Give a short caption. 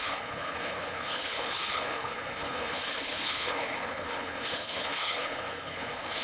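Automatic band saw sharpener dry-grinding a bandsaw blade tooth by tooth.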